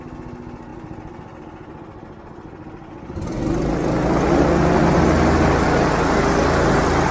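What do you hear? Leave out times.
Airboat engine and propeller running.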